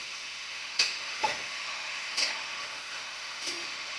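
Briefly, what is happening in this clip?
Chicken pieces sizzling as they fry in hot oil in a kadai over a high flame, while a metal spatula scrapes and clinks against the pan as the pieces are turned.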